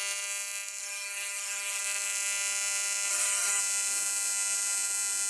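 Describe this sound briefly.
AC TIG welding arc on aluminum, a steady electric buzz, welding a sleeve onto the broken aluminum throwout-bearing snout of a manual transmission case.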